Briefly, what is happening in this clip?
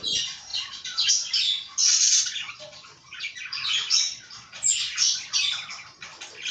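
Budgerigars chattering and warbling without a break: a dense stream of short chirps and squawks.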